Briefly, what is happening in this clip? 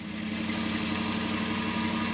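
S10 Blazer's V8 with a rebuilt Quadrajet four-barrel carburetor, running just after a cold start.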